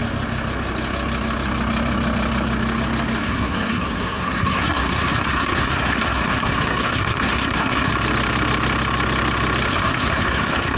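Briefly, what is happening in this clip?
Volkswagen LT 2.5 TDI (AVR) five-cylinder diesel engine being started.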